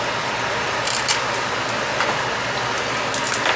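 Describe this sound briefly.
Scattered light clicks and clinks of small craft items being handled on a desk.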